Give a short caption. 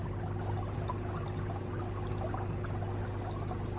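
Aquarium water circulation: a steady trickling, splashing flow of water over a constant low hum.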